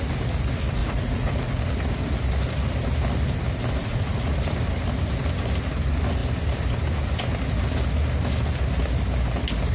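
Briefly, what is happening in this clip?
Steady rain falling: an even hiss with scattered sharp drip ticks.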